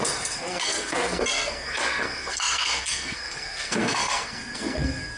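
Plates clinking and clattering as they are stacked while a dinner table is cleared: a string of separate sharp clinks, irregularly spaced.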